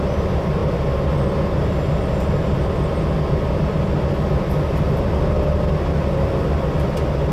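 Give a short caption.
Steady low drone of a New Flyer XD60 articulated diesel bus, heard from inside the passenger cabin: engine hum and running noise that holds even throughout.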